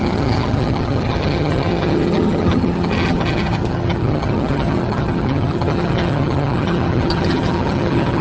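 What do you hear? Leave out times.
Steady road and engine noise of a vehicle cruising at highway speed, heard from inside the cabin, with a few faint light clicks.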